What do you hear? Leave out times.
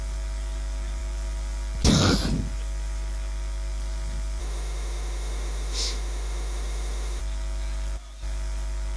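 Steady electrical mains hum on an idle commentary audio line.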